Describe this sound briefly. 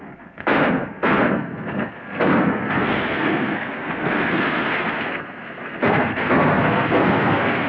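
Heavy gunfire: many shots in quick succession, overlapping and echoing.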